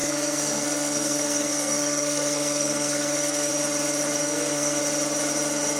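Brinell hardness testing machine's motor running: a steady hum made of several held tones with a faint high whine above them, unchanging throughout.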